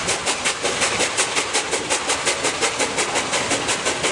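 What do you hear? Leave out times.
Three-cylinder A1 Pacific steam locomotive 60163 Tornado pulling its train away, its exhaust beating in a rapid, even rhythm of chuffs.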